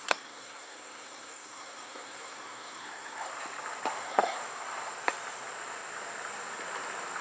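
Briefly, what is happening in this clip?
Steady high-pitched insect trill with a few sharp clicks.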